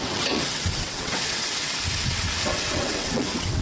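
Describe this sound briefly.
Wok cooking over a high-pressure gas burner.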